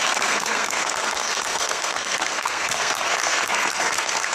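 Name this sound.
applause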